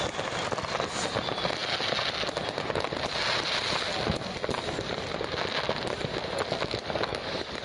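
Many fireworks going off at once: a dense, unbroken crackle of rockets bursting and firecrackers popping, with no pause.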